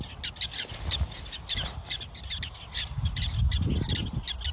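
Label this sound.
prairie dog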